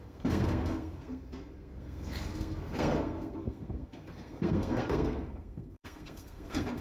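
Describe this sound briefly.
A fishing boat's engine running with a steady low hum.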